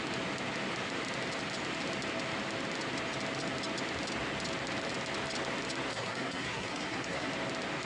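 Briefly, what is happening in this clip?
Boeing 787-8's Rolls-Royce Trent 1000 turbofan engines heard from inside the cabin, spooling up.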